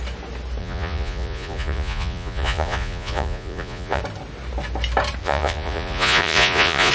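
Scattered light knocks and clinks of cookware being handled, with a louder clatter of pots and pans near the end, over a steady low hum.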